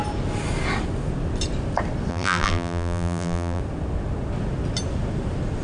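Chef's knife cutting through stuffing waffles on a wooden cutting board: a few faint crunches and taps, the sharpest about two seconds in, over near silence.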